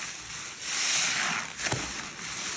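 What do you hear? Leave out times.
A sponge squeezed and pressed by a gloved hand in thick white foamy cleaning paste.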